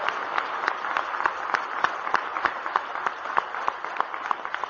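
Audience applauding in a large room. One clapper close by stands out with sharp claps at about three a second.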